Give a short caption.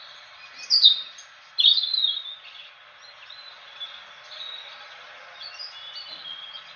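European robin singing: short phrases of high, thin, fast-changing warbling notes with pauses between them, over a faint steady hiss.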